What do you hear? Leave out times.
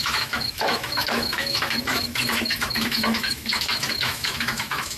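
Banana fritters deep-frying in a wok of hot oil: a busy crackling sizzle with the occasional knock of a spatula on the wok.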